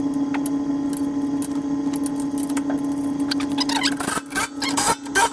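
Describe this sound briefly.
Bolts being worked by hand on a steel mower-attachment frame.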